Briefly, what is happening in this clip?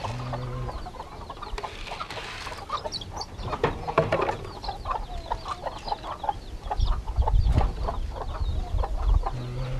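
Chickens clucking around their feed, amid many short clicks and rustles, with a few low thumps.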